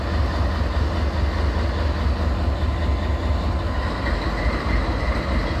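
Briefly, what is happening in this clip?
Norfolk Southern GE diesel freight locomotives standing on the track with their engines running: a steady low engine rumble with a faint steady whine above it.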